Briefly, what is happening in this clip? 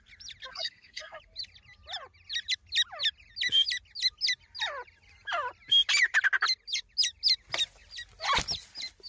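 Grey francolin chicks peeping.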